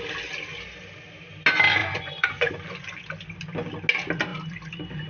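Water pouring into an aluminium pressure cooker over spiced mutton trotters. About one and a half seconds in, a ladle begins stirring, with several clinks against the metal pot.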